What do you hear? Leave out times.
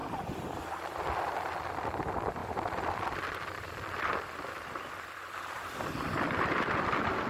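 Wind buffeting a phone's microphone held out of a moving car's window, over the car's road and engine noise, surging loudly several times.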